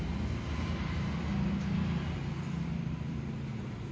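A steady low rumble, like a running motor.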